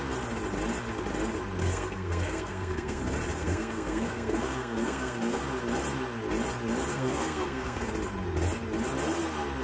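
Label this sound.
jet ski engine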